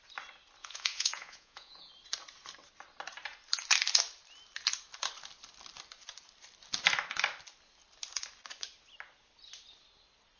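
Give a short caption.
Thin plastic crinkling and crackling as it is handled, in bursts of sharp crackles. Much of it is Toffifee sweets being pressed out of their gold plastic tray.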